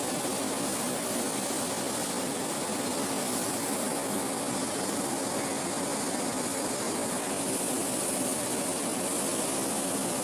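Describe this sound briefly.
Two-strand billet continuous casting machine and its roller tables running in a steel plant: a loud, steady, dense hiss of machinery with a faint low hum underneath, with no breaks.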